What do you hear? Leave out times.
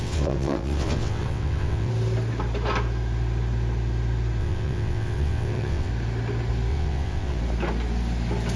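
Mini excavator's engine running steadily.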